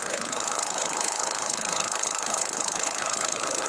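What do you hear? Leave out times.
Outboard motor pushing a canoe, running steadily at an even speed, with water rushing past the hull.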